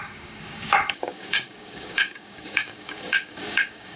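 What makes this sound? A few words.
knife chopping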